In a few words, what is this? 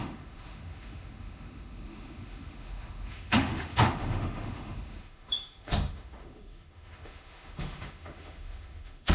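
door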